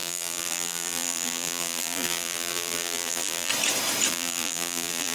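Scattered light clicks of eating utensils against dishes during a meal, irregular and more frequent in the second half, over a steady faint background hiss.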